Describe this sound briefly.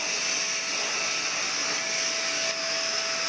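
Kent Vortex 15-litre wet-and-dry vacuum cleaner running steadily at full suction: a loud rush of air through the hose, with a steady whine from the motor.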